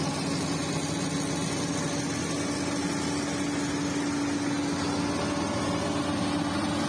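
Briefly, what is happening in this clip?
Heavy logging truck's diesel engine running steadily at an even speed.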